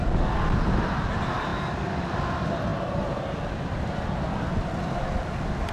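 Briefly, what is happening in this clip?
Large football stadium crowd making a dense, steady din, heavy in the low end, heard loud from within the stands.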